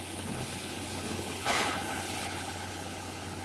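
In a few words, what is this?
steam locomotive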